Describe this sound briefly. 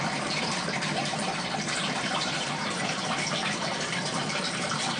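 Steady rush of running aquarium water.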